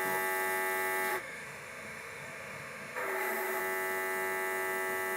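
Worx WX742 Maker X airbrush's built-in compressor running with a steady whine and a hiss of air as thinner is sprayed through to flush out the paint. About a second and a half in the hiss drops away and the whine goes quieter and slightly higher for about two seconds, then settles back to its first note as spraying resumes.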